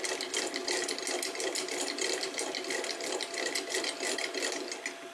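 Rapid, uneven mechanical clicking and rattling that stops abruptly about four and a half seconds in.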